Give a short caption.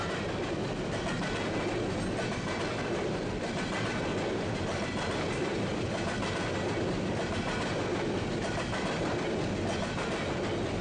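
Freight train cars rolling past at steady speed, their wheels clattering continuously over the rails.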